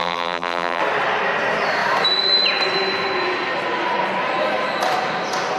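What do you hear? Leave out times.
Basketball being dribbled on a hardwood court in a large hall, with players' and bench voices calling out over the steady hall noise.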